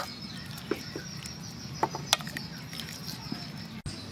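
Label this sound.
spoon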